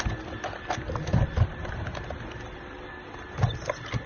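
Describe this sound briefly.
Hard plastic shell halves of a toy dinosaur being pulled apart and handled: scattered sharp clicks and knocks.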